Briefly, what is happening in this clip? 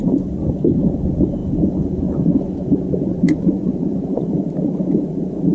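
Wind buffeting a boat-mounted camera's microphone and water lapping against the fishing boat's hull: a steady low rumble with many small splashy knocks.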